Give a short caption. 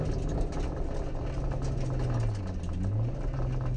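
Rally car engine heard from inside the cabin under hard driving, its pitch repeatedly climbing and dropping sharply at each gear change.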